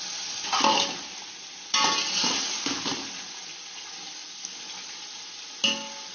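Chicken in masala gravy sizzling in a steel pot while a metal spoon stirs it, with a few louder scrapes of the spoon against the pot.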